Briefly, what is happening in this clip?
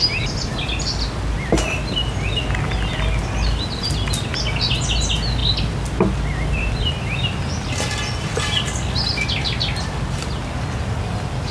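Birds chirping throughout, with a few sharp, widely spaced knocks of a cleaver striking a wooden chopping block as fresh herbs are cut.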